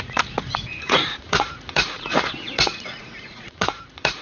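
A knife chopping through hard salted dried fish on a wooden log block: about ten sharp, irregular chops, roughly two a second, some with a brief ring.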